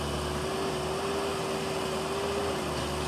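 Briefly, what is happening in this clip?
Diesel engine of a heavy earthmoving machine running steadily under load.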